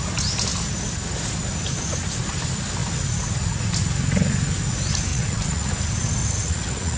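Outdoor ambience: a low steady rumble with a thin steady high tone over it and a few short high chirps.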